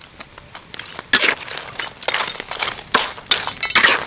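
Metal spatula stirring crabs in a steel wok: shells clattering and the spatula scraping the pan in a run of harsh strokes, starting about a second in.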